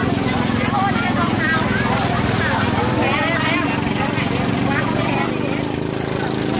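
People talking close by at a market stall, over a steady low engine hum.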